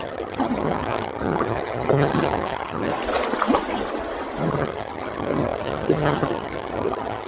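River water splashing and gurgling around a small boat on the move, with irregular sharper splashes.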